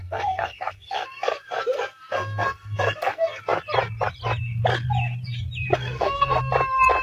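Francolin hen and her chicks calling in a fast run of short chirps, several a second, with a brief pause about five and a half seconds in.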